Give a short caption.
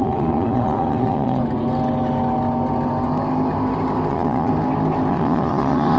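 Motorboat engines running steadily, their pitch shifting slightly now and then.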